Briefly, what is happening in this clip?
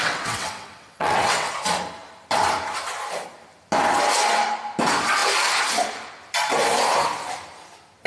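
Steel plastering trowel scraping fine finishing plaster across a wall.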